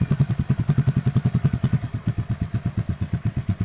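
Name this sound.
motorcycle engine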